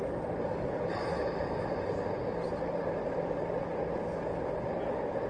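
Steady running sound of a sound-fitted O gauge model diesel locomotive, with a hiss joining about half a second in.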